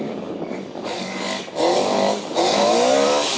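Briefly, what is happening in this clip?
Volkswagen Polo rally car's engine revving hard on a gravel stage, its pitch repeatedly climbing and dropping as it shifts gears and lifts for corners, in several separate passes.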